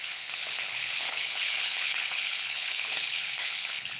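Chopped green chillies and cumin seeds sizzling in hot oil in an aluminium kadai, a steady frying hiss that swells slightly about half a second in, with occasional small crackles and ticks.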